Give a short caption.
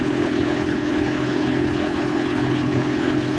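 Motorboat engine running steadily at towing speed, over the rush of water and wind.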